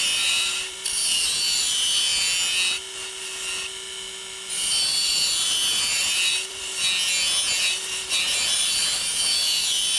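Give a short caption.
Carbide-tipped turning tool cutting a spinning colored-pencil and epoxy-resin bowl blank on a Nova Comet II lathe: a hissing scrape in several passes. Between passes, the lathe's steady motor tone shows through.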